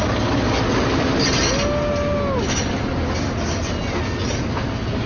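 A train running past with a steady rumble. About one and a half seconds in, a single held tone rises, holds for just under a second, and falls away.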